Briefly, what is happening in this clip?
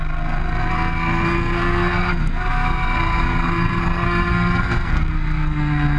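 Sport motorcycle engine at high revs, heard onboard at track speed with rushing wind.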